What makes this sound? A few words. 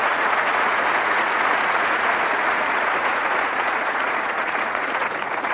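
applause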